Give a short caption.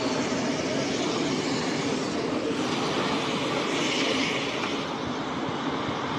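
Gasoline jetting under high pressure from an illegally tapped fuel pipeline: a loud, steady rushing spray.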